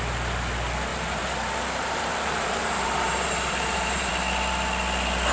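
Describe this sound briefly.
Hitachi excavator's diesel engine running steadily with a faint whine, broken by sharp clanks and knocks of the grab and logs.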